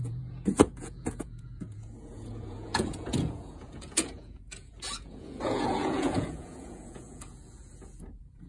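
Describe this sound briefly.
Steel tool box drawers being shut and opened.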